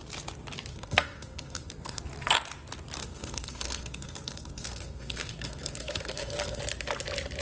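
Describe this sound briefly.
Clear storage jars being handled and wiped with a tissue, crinkling, with sharp taps and clinks of the containers on the countertop.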